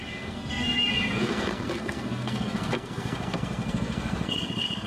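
A motor vehicle engine runs close by with a steady rapid low pulse. A high thin steady tone comes in briefly about a second in and again near the end, with a few light clicks.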